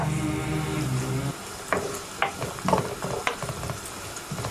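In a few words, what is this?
frying vegetables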